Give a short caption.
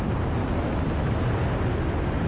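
Loud, steady rush of wind and engine noise buffeting a camera mounted outside a single-engine high-wing plane as it comes in to land.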